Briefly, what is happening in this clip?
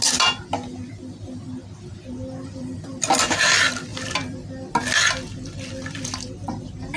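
A metal spoon scraping and clinking against a metal pan as oily dried-fish pickle is stirred and mixed.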